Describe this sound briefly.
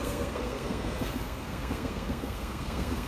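Container freight wagons rolling past close by: a steady rumble and clatter of wheels over the rails, with scattered brief high-pitched wheel squeals.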